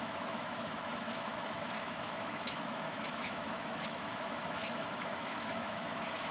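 Potato being peeled by hand: a dozen or so short, faint scraping strokes at an uneven pace over a steady low hum.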